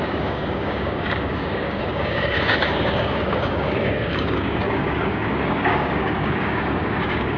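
Steady, even running noise from heavy machinery on a mine site, with a few faint knocks.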